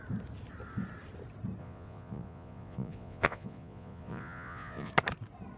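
Goats grazing right beside the microphone, with a soft, regular cropping of grass about every two-thirds of a second. Two harsh, rasping calls sound, one near the start and one near the end, and two sharp clicks, the loudest sounds, come about halfway through and near the end.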